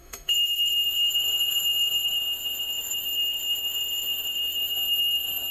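Seiko QHK023SLH travel alarm clock's bell alarm ringing, really loud and steady, set off with a click about half a second in.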